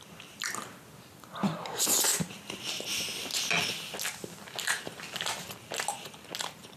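A person taking a bite of soft banana pancake with whipped cream and chewing it close to the microphone, with a louder bite about one and a half seconds in, then short wet mouth clicks about twice a second.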